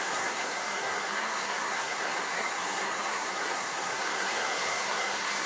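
Steady hiss with a faint low hum: an aquarium air pump running and driving air through a sponge filter.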